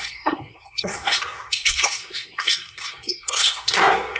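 Scissors snipping through a plastic bag, then the paint-smeared plastic crackling as it is peeled off a wet painted canvas board, in irregular short crinkles with a louder one about four seconds in.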